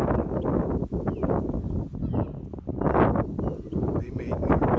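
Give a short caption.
Wind buffeting the microphone in gusts, with flamingos honking in the distance.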